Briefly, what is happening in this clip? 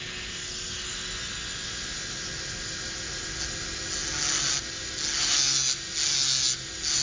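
Two electric dental handpieces running with a steady whine, one spinning a carborundum disc and the other a bur.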